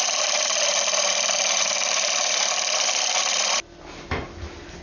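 Steady scratchy hiss that cuts off suddenly about four seconds in, followed by a few faint clicks and knocks.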